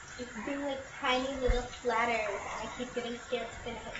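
Eggplant slices deep-frying in hot vegetable oil, a faint steady sizzle, with quiet voices speaking over it about one and two seconds in.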